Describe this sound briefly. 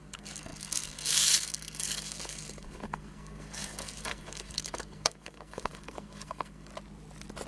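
Hands handling the airsoft gun and its battery packs while swapping batteries: irregular clicks and crinkling noises.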